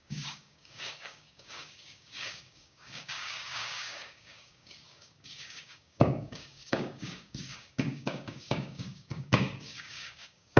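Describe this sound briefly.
Hands in thin plastic gloves kneading soft gluten-free dough on a floured marble countertop: soft slaps, pats and rubbing.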